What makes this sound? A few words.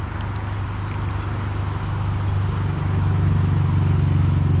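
engine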